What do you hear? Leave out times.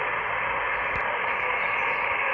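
Icom IC-R30 receiver's speaker hissing with shortwave static on an idle upper-sideband aeronautical HF channel between transmissions. The noise is steady and narrow-band, with two brief clicks.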